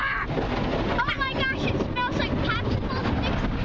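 Car wash cloth strips and brushes scrubbing across the car with water spraying, a steady heavy rumble and wash heard from inside the car. A child's high voice rises over it about a second in.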